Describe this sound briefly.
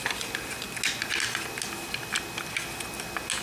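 Small hard-plastic Minnie Mouse Pocket Lock-It playset being handled and opened: irregular clicks and taps of plastic.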